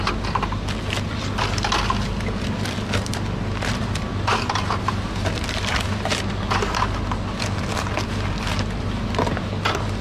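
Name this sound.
bottles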